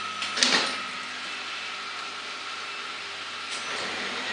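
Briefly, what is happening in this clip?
Desktop perfect binding machine running with a steady hum.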